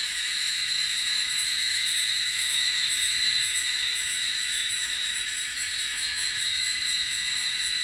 水上巷桃米里, Puli Township - Cicada sounds and Dogs barking
Cicada sounds, Bird sounds, Dogs barking, in the woods
Zoom H2n MS+XY
17 May, ~14:00